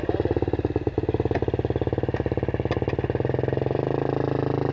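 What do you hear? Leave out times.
Dirt bike engines running, close to the microphone, with a fast even beat of firing pulses.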